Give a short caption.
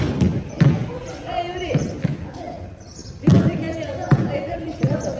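A basketball bouncing on a hard tiled court: irregular thuds.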